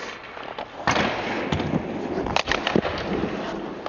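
Hockey skate blades scraping and carving on rink ice, starting about a second in, with a few sharp clacks near the end.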